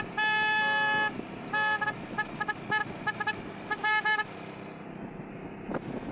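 Motorcycle horn sounding: a long blast, a second held blast, then a quick string of short toots from about two to four and a half seconds in. Underneath is the steady hum of the motorbike riding.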